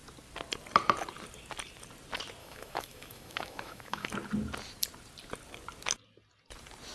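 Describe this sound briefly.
Close-miked chewing and mouth sounds while eating.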